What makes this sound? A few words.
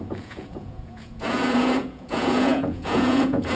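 electric winch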